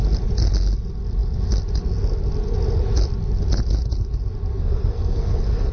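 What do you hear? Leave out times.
Wind rushing over the microphone of a camera on a bicycle moving at about 25 mph, a steady heavy rumble, with road and tyre noise and a few short clicks from the bike.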